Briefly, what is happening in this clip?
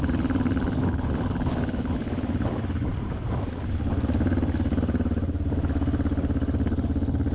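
Twin-cylinder adventure motorcycle engine running on the move, steady and loud. Its level dips briefly a few times as the throttle eases off.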